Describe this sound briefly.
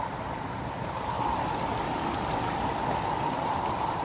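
A small stream running steadily, an even, unbroken sound of flowing water.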